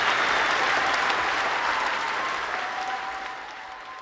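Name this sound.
applause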